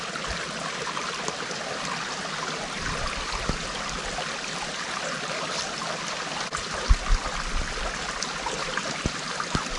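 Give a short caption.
Small woodland stream trickling faintly and steadily.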